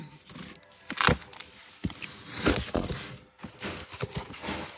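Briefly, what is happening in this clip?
Cardboard shipping case handled and opened by hand: irregular rustling, scraping and sharp knocks as its flaps are pulled and the boxes inside are moved.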